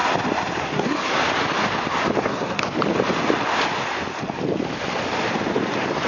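Small waves washing up and draining back on a sandy shore, a hiss that swells and eases every couple of seconds, with wind buffeting the microphone.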